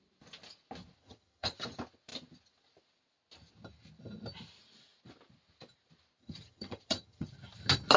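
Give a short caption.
Irregular knocks and clinks of hard objects being handled.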